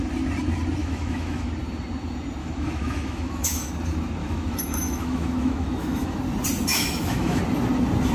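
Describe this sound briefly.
Moving passenger train heard from inside the coach: a steady low rumble of wheels on the track.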